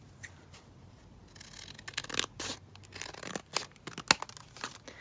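Scissors cutting paper: a run of irregular snips and short paper rustles starting about one and a half seconds in, quiet overall, with the sharpest snips near the end.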